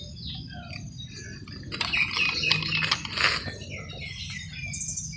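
A burst of rapid rustling and clicking about two seconds in, lasting a second or so, as a fish is handled in a black weigh sling, with birds chirping.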